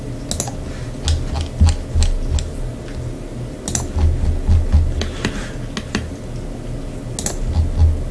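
Scattered computer mouse clicks and keyboard taps, with a few dull low thumps, over a faint steady hum.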